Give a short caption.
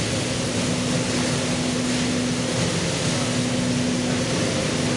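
Steady machinery noise inside a Herrenknecht tunnel boring machine: an even, loud rushing din with a constant low hum.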